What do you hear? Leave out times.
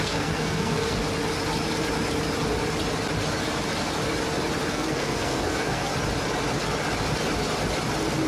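Concrete reclaimer running: steady machinery noise from its drive and screw separator.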